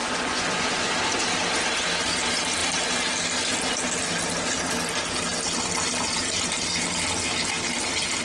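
Water poured in a steady stream from a plastic filter jug into a cast-iron Dutch oven of browned meat and vegetables, splashing onto the food.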